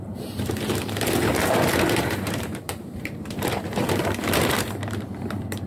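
A thin plastic bag crinkling as it is handled, in two long rustling bouts with a few separate sharp crackles between and after them.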